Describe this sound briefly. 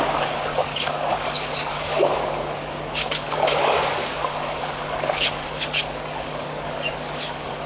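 Outdoor waterhole ambience picked up by a wildlife camera's microphone: a rushing noise that swells and fades, with scattered short high chirps and a steady low hum underneath.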